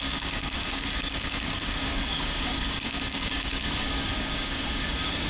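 Rapid, even mechanical clicking, about ten clicks a second, in two runs, the second short, over a steady low hum.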